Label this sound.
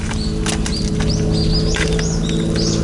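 bird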